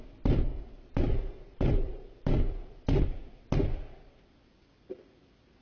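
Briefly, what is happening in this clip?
Heavy blows striking an armored car's bullet-resistant side window, heard from inside the car: about a dozen hits in steady succession, each ringing out briefly, with the glass holding.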